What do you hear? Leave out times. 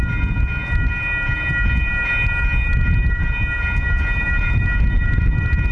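Railroad grade-crossing warning bell ringing continuously, its steady high ringing tones over the low rumble of a slow freight train at the crossing.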